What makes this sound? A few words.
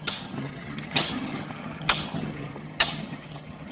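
ski pole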